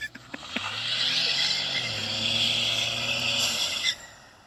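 Ford F-150's 2.7-litre twin-turbo EcoBoost V6 held at high revs in a burnout, its rear tyres spinning on the wet road with a strong hiss. A few sharp knocks come in the first second, and the sound cuts off suddenly about four seconds in.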